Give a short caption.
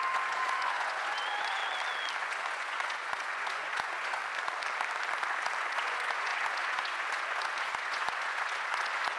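Audience applause, steady and full.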